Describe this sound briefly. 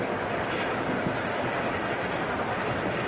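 A 1971 field recording of a train hauled by a JNR Class C62 steam locomotive, played from a vinyl record: the train running steadily, with the clickety-clack of wheels over rail joints.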